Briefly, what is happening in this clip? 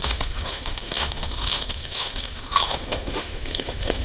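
Close-miked eating with the hands.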